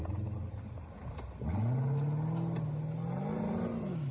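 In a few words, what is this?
car engine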